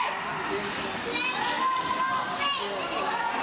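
Children's voices chattering and shouting over one another, with several high, pitch-bending calls in the middle.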